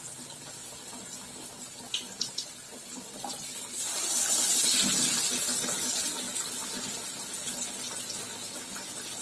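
Batter-coated cabbage-leaf chops deep-frying in lightly heated oil in a steel kadai: a steady sizzle that swells for a few seconds about halfway through as another chop is slipped into the oil. A couple of light clicks come just before the swell.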